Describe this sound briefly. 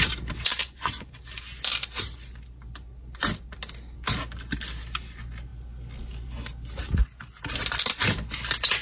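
Hands squishing, poking and stretching a jelly slime: irregular clusters of sticky clicks and crackles, with quieter stretches between.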